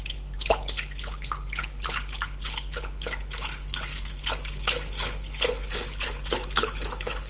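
Cold milk poured in a thin stream into a blender jar, a quick steady patter of small splashes as the liquid hits the milk already in the jar.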